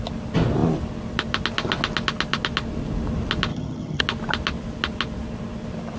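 Plastic buttons on a handheld Autel AutoLink OBD-II scan tool clicking under a thumb as it scrolls through menus: a few clicks, then a quick run of about a dozen, then a handful of single clicks.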